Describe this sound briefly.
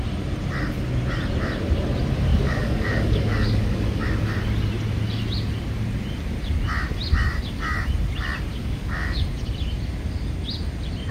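Outdoor ambience: a bird calls repeatedly in short, harsh, caw-like notes, singly, in pairs and in short runs, over a low steady background noise.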